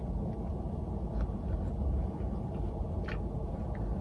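Steady low hum inside a car cabin, with a few faint soft clicks from chewing food.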